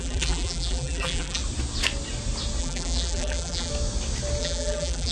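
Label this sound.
insects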